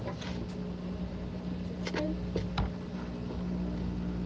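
Maytag top-load washing machine running with a steady electric hum, with a couple of faint clicks a little past the middle.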